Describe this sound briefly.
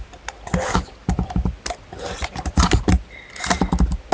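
Typing on a computer keyboard: quick, irregular clusters of key clicks with short pauses between them.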